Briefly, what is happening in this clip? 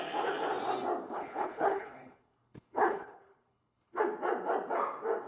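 Dog barking in bursts with short silent gaps between them.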